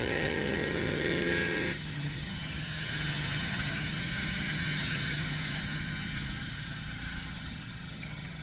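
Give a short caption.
Speedway bike's single-cylinder engine running hard on the track.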